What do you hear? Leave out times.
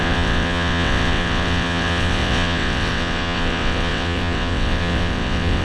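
Small Honda scooter's engine running at a steady cruising speed, heard from its own handlebars, mixed with wind and road noise rushing over the microphone.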